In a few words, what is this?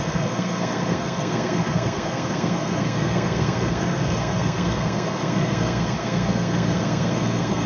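machine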